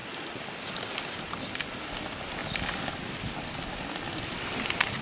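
Dry twigs and kindling catching fire and crackling, with many small scattered pops, growing a little louder in the second half.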